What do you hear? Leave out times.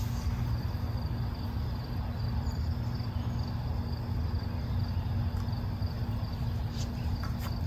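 Outdoor ambience of insects trilling steadily, over a low steady rumble, with a few faint rustles and ticks.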